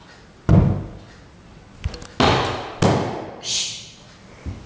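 Three loud thumps: one about a second in, then two close together a little past the middle. A short hiss follows near the end.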